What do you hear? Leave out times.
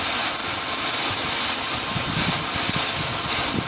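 Ground fountain fireworks hissing steadily as they spray sparks.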